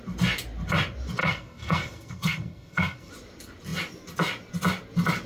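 Kitchen knife chopping garlic cloves on a wooden cutting board: sharp taps about twice a second, briefly fainter a little past halfway.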